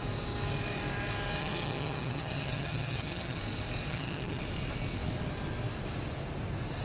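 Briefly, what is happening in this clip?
A steady mechanical drone.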